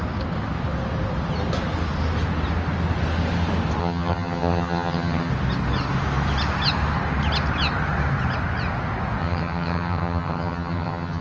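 A cluster of short, high, quickly falling bird peeps about five and a half to eight and a half seconds in, over a steady rushing background of flowing river water.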